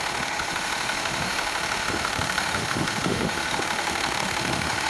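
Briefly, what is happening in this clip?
International DT466 7.6 L inline-six turbo diesel engine running, mostly at idle.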